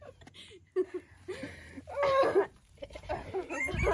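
A rooster crowing: a shorter call about two seconds in, then one long crow near the end that holds a steady high note.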